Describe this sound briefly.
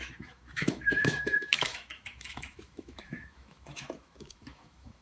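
Chocolate Labrador puppy playing with toys on a rug: scattered knocks, clicks and scrabbling of paws and toys.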